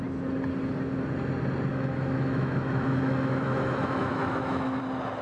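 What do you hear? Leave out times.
Mercedes-Benz Actros truck pulling loaded interlink trailers as it drives past.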